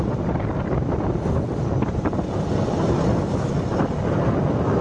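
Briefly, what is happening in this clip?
Wind buffeting the microphone on a KTM Duke 200 as it is ridden hard, with the single-cylinder engine running underneath and mostly drowned by the wind.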